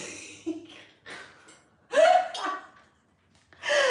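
A woman laughing and gasping in short breathy bursts, with one short voiced cry about two seconds in.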